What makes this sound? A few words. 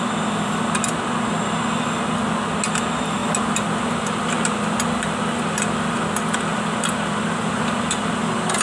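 machine hum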